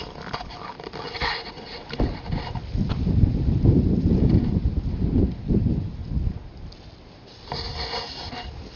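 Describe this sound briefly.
Footsteps scuffing over gravel and dry leaves.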